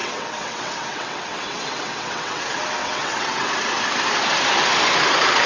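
Street traffic noise growing steadily louder as a pickup truck comes up from behind and draws alongside.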